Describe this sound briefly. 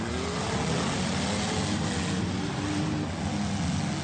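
Several six-cylinder demolition derby cars running hard, their engines revving up and down in overlapping waves as they ram one another, with occasional crunching hits.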